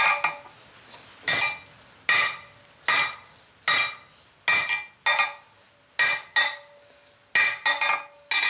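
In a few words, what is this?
anvil hammering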